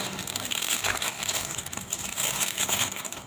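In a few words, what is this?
wrapper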